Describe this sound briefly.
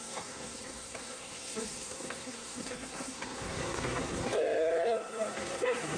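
Small steam tank locomotive No. 2 Prince of the Ffestiniog Railway moving slowly, with a steady hiss of steam and faint knocks of wheels over the rails.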